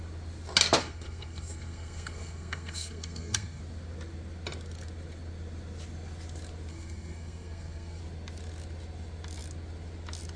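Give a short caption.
Hand tools clicking and clinking on the metal heat sink and bolts of an electric motorcycle's motor controller as it is unbolted and lowered.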